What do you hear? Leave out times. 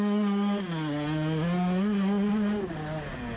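Two-stroke motocross bike engine heard from on board, running hard at high revs with a steady pitch.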